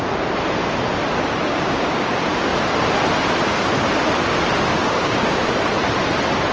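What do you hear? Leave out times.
Steady rush of sea surf breaking on a rocky shore.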